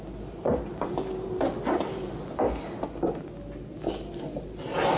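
A door being let open and footsteps on a hard floor: about six sharp knocks and steps, irregularly spaced, with a faint creak between them. Near the end there is a swelling rush of noise.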